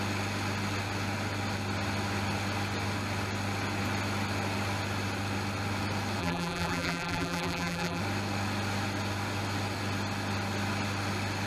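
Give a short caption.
Hot air rework station blowing steadily on a circuit board as solder is melted to lift off small capacitors: an even hiss of air over a steady low hum.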